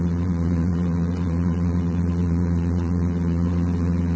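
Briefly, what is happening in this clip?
Light aircraft's piston engine droning steadily in flight, heard in the cockpit, with a hiss above it.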